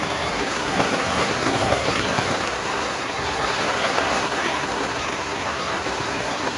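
Heavy thunderstorm rain pouring down steadily, heard from just inside a tent's open doorway.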